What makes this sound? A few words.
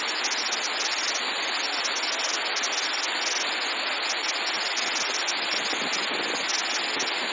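dam spillway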